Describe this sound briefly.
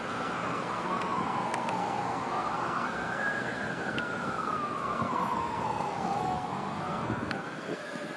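Siren wailing.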